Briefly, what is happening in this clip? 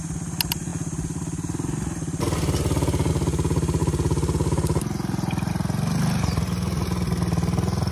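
Small ATV (quad bike) engine running steadily while being ridden, in stretches cut together.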